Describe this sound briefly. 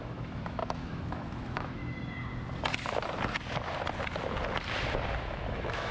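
Roller hockey play on a plastic sport-court floor: inline skate wheels rumbling, with the clack of sticks and puck against the tiles.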